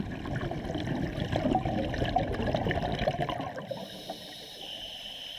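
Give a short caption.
Scuba regulator breathing underwater.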